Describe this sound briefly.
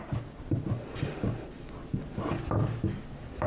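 Hands pressing crumbly shortcrust dough firmly into a metal quiche tin.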